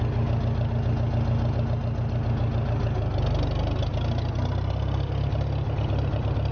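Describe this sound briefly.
Farmall 450 tractor engine started on the dash starter button: a brief crank.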